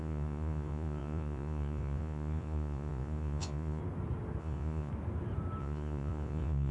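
A steady low rumble, with one sharp click about three and a half seconds in as a small metal coffee pot is set down on the campfire.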